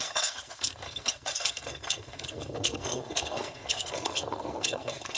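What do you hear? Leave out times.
Two-wheeled field gun being hauled over grass by hand.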